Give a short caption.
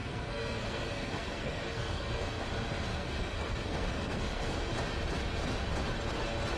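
Empty coal hopper cars of a freight train rolling past: a steady rumble of steel wheels on rail.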